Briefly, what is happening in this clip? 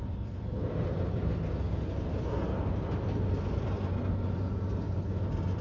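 Autorack freight cars rolling slowly past close by: a steady low rumble of steel wheels on rail that swells and eases as each car goes by, with occasional knocks and clanks.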